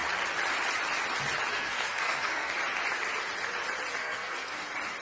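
Audience applauding, a steady clapping that slowly dies down toward the end.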